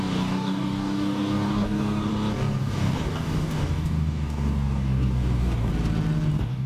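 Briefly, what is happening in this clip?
Pontiac Fiero race car's engine at full racing effort, heard from inside the stripped cabin. Its pitch climbs under acceleration and drops sharply several times.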